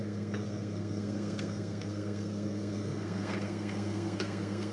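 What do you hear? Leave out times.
Truck-mounted borewell drilling rig running with a steady low drone.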